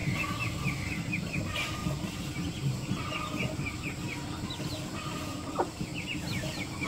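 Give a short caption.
Chickens clucking quietly over a steady low background.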